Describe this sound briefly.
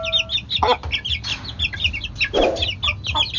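Chickens in a pen: half-grown chicks cheeping in a steady high chatter.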